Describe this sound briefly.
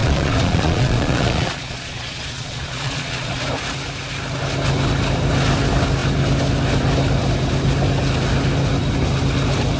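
Diesel freight locomotives running under load as a long loaded train climbs a grade.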